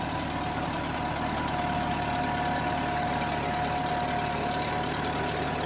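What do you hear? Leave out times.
Vintage tractor engine running steadily under load as it pulls a reaper-binder through standing crop, with the binder's cutting and conveying mechanism clattering alongside. A steady high whine sits over the engine throughout.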